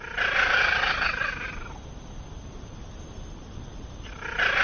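A cat giving two drawn-out calls, the first about half a second in and lasting over a second, the second starting near the end.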